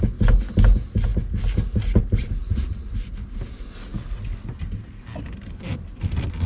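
Irregular clicks, knocks and rubbing of black plastic sink drain fittings being handled and hand-tightened, the P-trap pieces and slip nuts bumping against each other.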